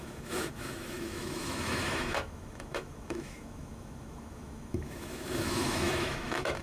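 A knife slicing down through a block of kinetic sand twice, each cut a gritty, crunchy scraping that grows louder and ends in a sharp tap, with a few light ticks between the two cuts.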